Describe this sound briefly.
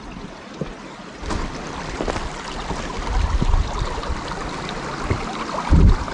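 Water running in a stream.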